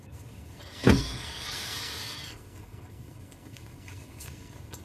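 A single sharp knock about a second in, then about a second and a half of rustling as trading cards are handled over the table, followed by a few faint ticks.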